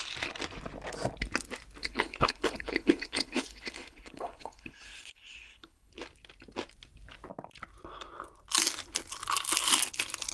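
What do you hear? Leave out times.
A person chewing crispy battered fried chicken feet close to the microphone.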